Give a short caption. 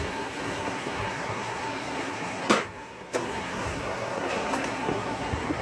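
Steady mechanical whir of commercial kitchen equipment with a constant hum, with light clinks of stacked metal baking pans being touched by hand.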